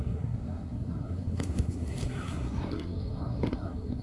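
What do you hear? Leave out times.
Steady low rumble of a moving car heard from inside the cabin, engine and tyre noise, with a few light clicks and faint short beeps at varying pitch.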